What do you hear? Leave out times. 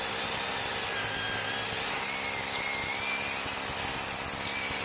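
Bosch rotary hammer drill running steadily as its masonry bit hammers into a concrete pillar, with a high whine that wavers in pitch. Late on.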